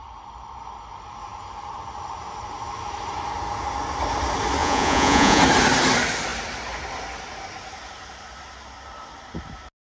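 InRail E191.001, a Siemens Vectron electric locomotive running on its own, passing through: its rumble and rail noise build steadily, are loudest about five to six seconds in as it goes by, then fade. The sound cuts off suddenly shortly before the end.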